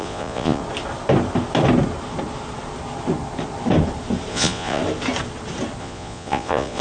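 A scattered series of light knocks and clicks, plastic on plastic, as a car's headlight assembly is worked into place against the engine-bay plastics, with a louder pair of knocks near the end.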